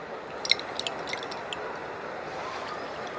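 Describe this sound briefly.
Water splashing and dripping as a wet cast net is handled and lifted in pond water.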